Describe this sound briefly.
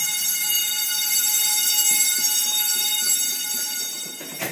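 A 120-volt AC fire alarm bell ringing continuously, not coded, with a steady metallic clang.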